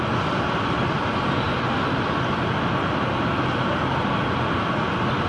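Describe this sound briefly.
Steady background noise: an even rush with a faint low hum, no voice.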